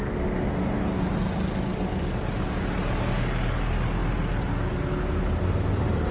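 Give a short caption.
Street traffic: motor vehicle engines running with a low steady hum, the noise swelling and fading several times as vehicles pass.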